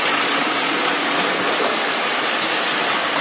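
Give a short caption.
Automatic drinking-straw packing machines running: a steady mechanical clatter and hum.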